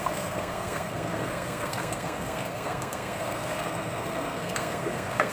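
Hand kneading raw pork pieces with salt and turmeric in a pressure cooker: soft, wet handling sounds with a few light knocks against the pot, over a steady background hiss.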